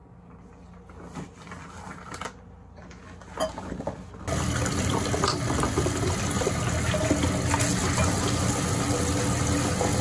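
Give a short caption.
A few light clicks and knocks.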